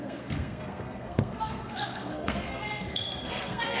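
A basketball bouncing on a hardwood gym floor as it is dribbled, a few bounces about a second apart, echoing in the gym.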